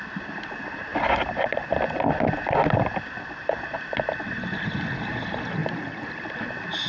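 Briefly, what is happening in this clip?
Underwater sound of a scuba diver breathing through a regulator.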